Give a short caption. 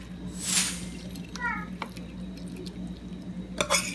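A wooden spatula stirring and scooping cooked string beans in a metal pan, with a swish and a few sharp clicks of utensil on pan, over a steady low hum.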